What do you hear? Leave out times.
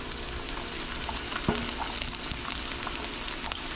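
Chopped onion tossed into hot cooking oil in a pan, sizzling and crackling steadily.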